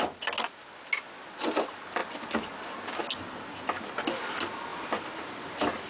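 Irregular sharp clicks and taps, the two loudest in the first half-second, from the fuel pump assembly's plastic lock ring being worked loose by hand and with a screwdriver.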